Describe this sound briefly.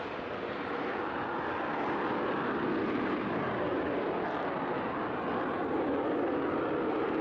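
Saab JAS 39C Gripen's single Volvo RM12 turbofan at full power, taking off and climbing away.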